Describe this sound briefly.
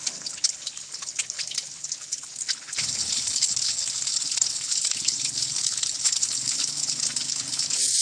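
Oil sizzling in a wide steel wok: an egg frying with crackling spatter.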